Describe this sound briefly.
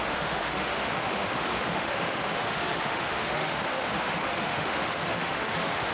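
Mountain stream flowing, a steady rush of water.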